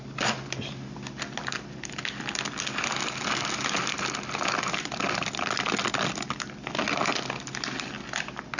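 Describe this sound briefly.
A plastic bag of chocolate chips crinkling and rustling as it is shaken and tipped to pour the chips into a tub of batter.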